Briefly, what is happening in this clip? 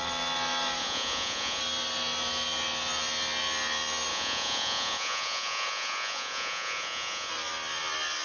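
Makita DSP600 cordless plunge track saw running along its guide rail and cutting through a wooden board, a steady motor whine over the hiss of the blade in the wood.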